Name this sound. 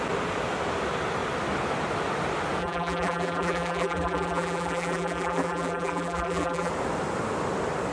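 river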